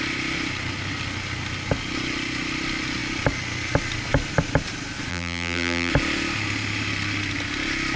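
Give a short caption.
Dirt bike engine running while riding, its pitch stepping up and down with the throttle, with frequent sharp knocks and clatter throughout.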